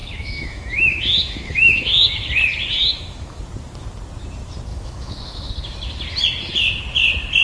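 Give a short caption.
Songbird singing in woodland: two phrases of quickly repeated notes, some rising.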